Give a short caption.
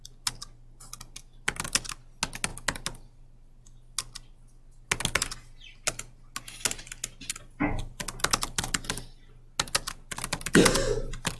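Typing on a computer keyboard: runs of keystrokes with short pauses between words.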